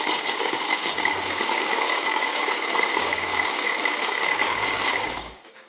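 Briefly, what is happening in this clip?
800-watt stick blender motor with its chopper attachment, grinding matzo crackers into breadcrumbs at middle speed.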